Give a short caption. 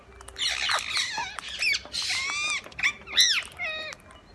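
A flock of rose-ringed parakeets calling.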